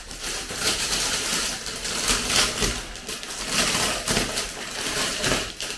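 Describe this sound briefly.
Clear plastic packaging bag crinkling and rustling as it is worked off a round fabric-covered pouch, with sharp crackles throughout.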